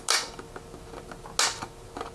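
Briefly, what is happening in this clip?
Diagonal wire cutters snipping through soldered wire links between two circuit boards.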